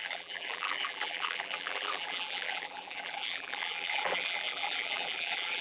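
A spoon stirring a runny marinade in a bowl, with scrapes and small clinks against the bowl. A single sharper knock about four seconds in.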